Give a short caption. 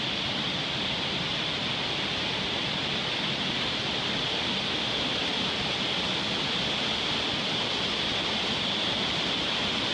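Steady rushing hiss of a waterfall and its stream, growing slowly louder.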